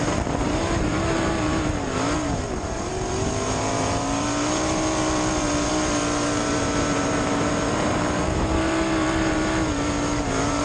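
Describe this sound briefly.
410 sprint car V8 heard from the cockpit, racing at full throttle on a dirt oval.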